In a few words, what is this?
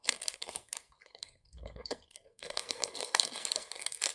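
wrapper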